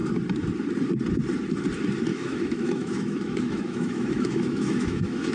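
Pitch-side outdoor ambience at a football match: a continuous rough, low rumbling noise, with a couple of faint knocks about a second in.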